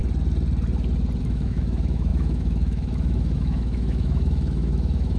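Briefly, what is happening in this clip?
A boat's engine running steadily at an even pace, a low, unbroken drone.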